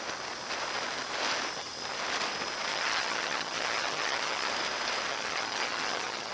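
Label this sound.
stream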